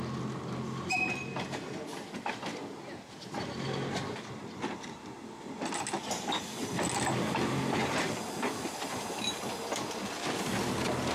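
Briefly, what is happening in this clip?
Hudson & Manhattan subway car 503 approaching and rolling past, its wheels clicking over the rail joints and getting louder.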